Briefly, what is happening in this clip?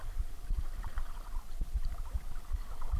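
Water sloshing and splashing irregularly over a steady low rumble.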